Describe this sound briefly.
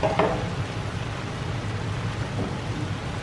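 Ground beef and cremini mushrooms sizzling steadily in a nonstick frying pan, with a couple of light knocks from a wooden spatula stirring them.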